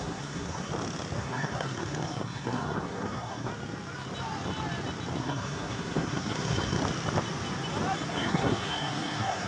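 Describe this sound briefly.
Motorbike engines and road noise on the move.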